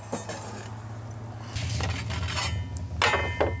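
Clinks and scrapes of a metal spatula as pizzas are lifted off cedar planks on a ceramic grill, over a low motorcycle-engine rumble from Harley-Davidsons that grows louder a little under two seconds in.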